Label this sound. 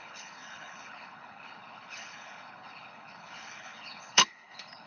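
air rifle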